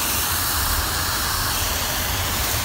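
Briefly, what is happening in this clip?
Red smoke bomb burning with a faint, steady hiss.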